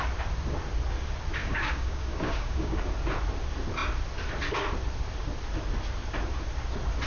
room window, Gojo Guest House Annex, Kyoto - wooden corridor, rainy night
steps and drops